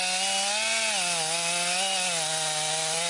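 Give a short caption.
Stihl MS 500i two-stroke chainsaw sawing into the base of a pine trunk, revving up and falling back in a string of short cuts.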